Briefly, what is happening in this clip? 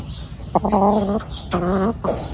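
Hens clucking in short, soft calls close to the microphone, one call after another.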